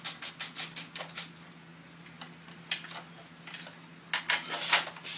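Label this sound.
ratchet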